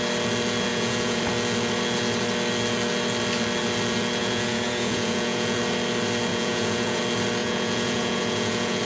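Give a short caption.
KitchenAid tilt-head stand mixer running at a steady speed, beating eggs and vanilla into the sugar-and-oil mixture in its steel bowl.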